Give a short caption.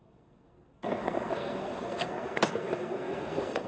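Skateboard wheels rolling over rough street asphalt.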